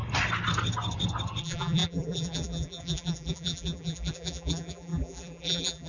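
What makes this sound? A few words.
scraping blade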